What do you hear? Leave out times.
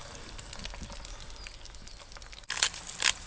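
Eggs frying in a non-stick pan on a portable butane camping stove, sizzling with scattered sharp crackles and pops.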